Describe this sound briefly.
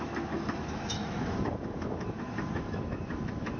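Case 9010B excavator's four-cylinder turbo diesel engine running.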